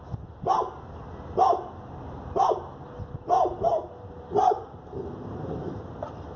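A dog barking about once a second, seven barks with two close together around three and a half seconds in, then it stops.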